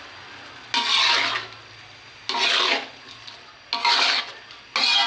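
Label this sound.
spatula in wok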